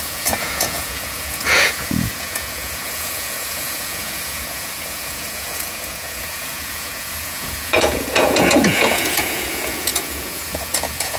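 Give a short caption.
A metal spatula scrapes and clanks against a steel pan as it turns whole crabs that are cooking over a gas burner. A faint steady sizzle runs underneath.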